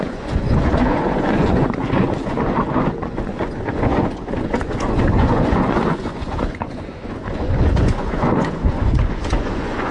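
Specialized Turbo Levo electric mountain bike descending a rough trail: tyres rattling and crunching over rocks, with a dense clatter of knocks from the bike, swelling and easing every few seconds.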